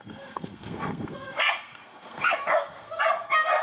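Dog barking: a soft low rustle, then a quick run of about six sharp barks in the second half, bunched close together near the end.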